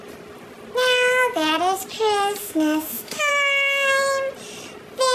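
A high-pitched, chipmunk-style singing voice, starting about a second in: a few short sung notes, some dropping at the end, then one long held note.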